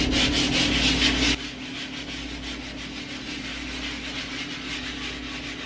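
A dish scrub brush scrubbing a soapy painted wall, its bristles rasping in fast back-and-forth strokes, about five a second. The strokes grow quieter about one and a half seconds in.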